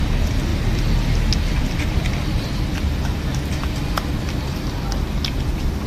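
Cats chewing and lapping wet chicken food from a plate: faint, irregular wet clicks and smacks over a low steady background rumble.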